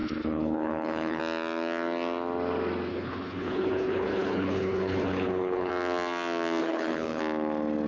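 Aerobatic biplane's piston engine and propeller running hard through manoeuvres, its pitch rising and then falling twice.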